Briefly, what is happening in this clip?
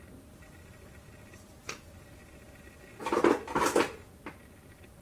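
Small makeup items and their packaging being rummaged through and handled, clacking and rattling against each other in three bursts.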